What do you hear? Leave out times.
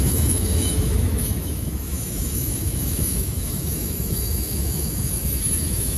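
Intermodal freight cars rolling past.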